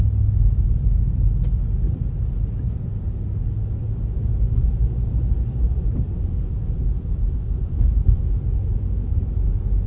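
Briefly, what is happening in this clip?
Steady low rumble of a car driving on a wet highway, tyre and road noise heard from inside the cabin, with a few faint clicks.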